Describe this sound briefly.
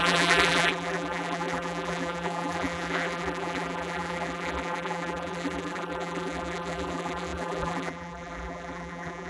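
Shallow river water rushing and splashing over rocks in a small rapid, a loud steady rush.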